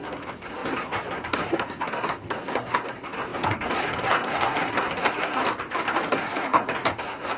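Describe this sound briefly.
Heavy rain in a summer thunderstorm, building from scattered drops into a dense downpour, with many close drop hits tapping on a nearby surface.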